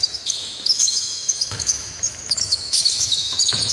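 Basketball bouncing on a hardwood court, mixed with the short high squeaks of players' sneakers as they run and cut, and a couple of sharper thuds.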